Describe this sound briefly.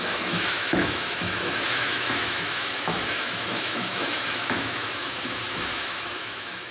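Chicken filling sizzling in oil in a non-stick frying pan while a spatula stirs it, with a few sharper knocks of the spatula against the pan.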